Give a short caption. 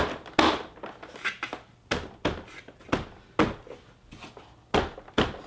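Plastic clicking, knocking and rubbing as an MMD V-Series replacement grille is pressed onto the mounting tabs of a 2016 Mustang GT's plastic front bumper cover.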